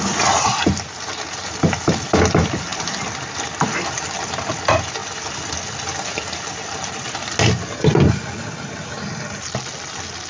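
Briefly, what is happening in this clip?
Pot of chickpea, potato and tomato stew simmering and bubbling, stirred with a wooden spoon, with a few sharp knocks scattered through.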